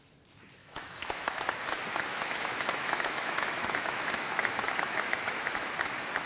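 Audience applause, beginning about a second in and building into steady clapping from many hands.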